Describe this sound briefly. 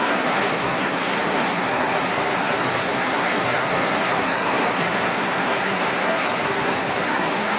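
Rain pouring down steadily: a dense, even hiss with no change in strength.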